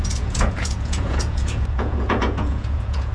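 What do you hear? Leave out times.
Truck diesel engine idling steadily, with irregular sharp metallic clicks and knocks from fittings on the trailer being handled.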